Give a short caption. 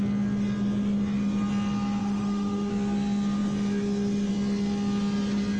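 Woodmaster 725 planer with a helical cutterhead running steadily and planing a hardwood board, its cutting noise over the motor hum.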